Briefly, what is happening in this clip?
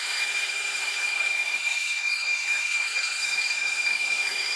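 Industrial machine running steadily: an even rush of noise with a high-pitched whine held throughout.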